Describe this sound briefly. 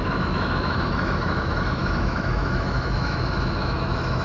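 HO scale model train running on the layout: a steady train rumble with a held engine hum.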